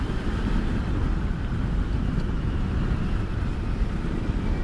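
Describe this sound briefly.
Steady wind rush on the microphone of a motorcycle at road speed, with the Kawasaki Versys-X 300's parallel-twin engine running evenly underneath.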